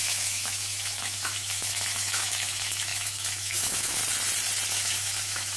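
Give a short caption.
Chopped onion hitting hot oil in a kadai.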